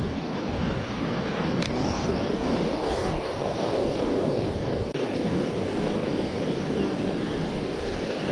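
Surf breaking and washing against jetty rocks as a steady rushing noise, mixed with wind buffeting the microphone. A sharp click sounds about eight seconds in.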